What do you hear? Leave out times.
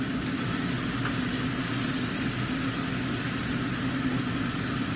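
Steady hum of a kitchen range hood fan, with the even sizzle of mackerel frying in oil in a lidded wok.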